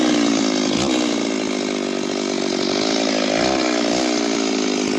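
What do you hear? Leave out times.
Stihl 066 two-stroke chainsaw being started: two short bursts.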